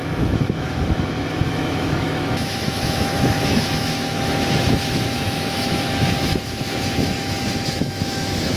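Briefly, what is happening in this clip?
Boat engine running steadily under way, with a faint steady whine over rushing wind and water.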